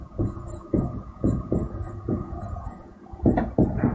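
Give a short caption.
Handwriting on an interactive board: the stylus gives a quick series of short taps and scratches against the screen as words are written out.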